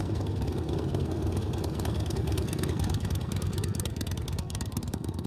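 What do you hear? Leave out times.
Supercharged custom chopper motorcycle's engine running steadily as the bike is ridden slowly around, a continuous low engine note with small swells in level.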